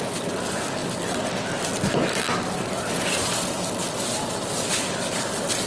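A kitchen knife cutting butternut squash on a wooden chopping board, with two sharp knocks of the blade on the board close together a little under halfway through, over a steady hiss.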